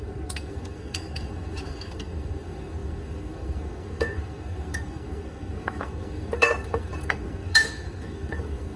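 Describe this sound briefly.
Metal spoon clinking against a ceramic bowl and a glass jar while flour is spooned into the jar.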